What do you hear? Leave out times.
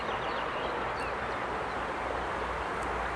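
Steady woodland background noise.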